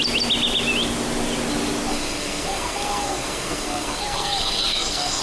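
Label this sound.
songbird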